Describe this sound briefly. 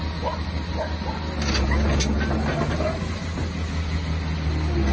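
Diesel engine of a Terex TC225 tracked excavator idling steadily, a low hum, with a few light clicks and knocks over it.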